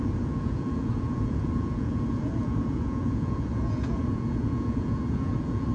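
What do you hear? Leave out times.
Cabin noise inside a Boeing 737 MAX 8-200 climbing after takeoff: a steady, loud rumble of airflow and CFM LEAP-1B engines.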